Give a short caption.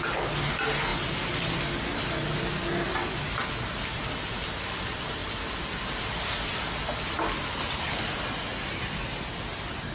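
Diced vegetables and salami in tomato sauce simmering with a quiet sizzle in a frying pan, while a wooden spatula stirs them, giving a few sharp knocks and scrapes against the pan.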